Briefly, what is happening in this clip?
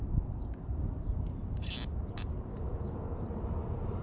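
Steady low rumble of wind on the microphone.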